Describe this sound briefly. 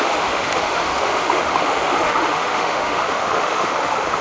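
The Virgin River's shallow current running over rocks, a steady rushing noise.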